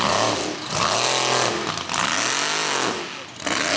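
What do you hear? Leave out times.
Lifted mud-bog truck's engine revving hard in quick rising and falling blips.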